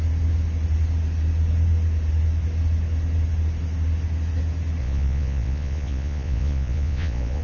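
TIG welding on a stainless steel pipe joint, over a steady low engine drone as from an engine-driven welding machine running.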